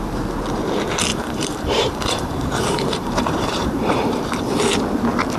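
Rubber-gloved hands pulling mud-caked metal scrap off a fishing magnet: gritty scraping and crackling, with one sharp click about two seconds in.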